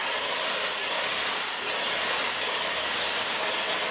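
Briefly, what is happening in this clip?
1952 Case VAC tractor's four-cylinder engine being cranked over by the starter, which stops abruptly.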